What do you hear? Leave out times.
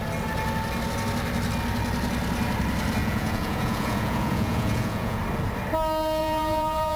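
Diesel switcher locomotive horn sounding two long blasts on one steady note.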